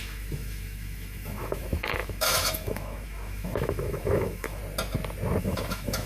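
Irregular light clicks and clatters of small hard objects knocking, with a short rattle about two seconds in and one sharp click a little past halfway.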